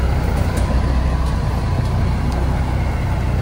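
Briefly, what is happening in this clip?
Jeep Gladiator Rubicon's engine running steadily, a low even hum.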